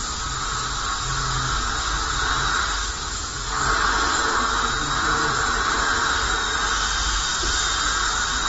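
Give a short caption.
Ultrasonic dental scaler with its water spray and the dental suction running during a teeth cleaning.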